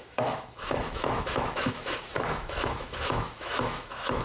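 Kitchen knife chopping a golden beet on a wooden cutting board: a run of about ten sharp knocks, roughly two a second.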